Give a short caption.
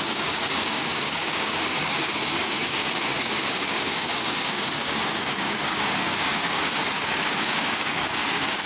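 Water pouring over a low concrete dam spillway.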